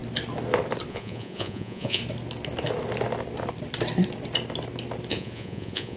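Irregular light clicks and taps of a plastic comb being handled and drawn through a section of hair, picked up close to the microphone, over a low steady hum.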